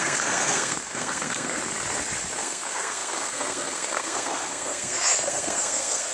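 Skis sliding and scraping over groomed snow during a downhill run, a steady rushing hiss with a few faint clicks.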